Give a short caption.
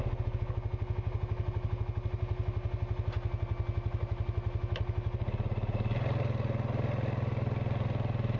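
Quad ATV engine running at low speed as it pulls up a rutted dirt trail.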